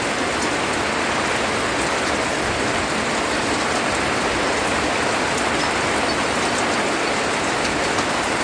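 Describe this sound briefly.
Heavy rain pouring steadily on a thatched roof and the surrounding forest.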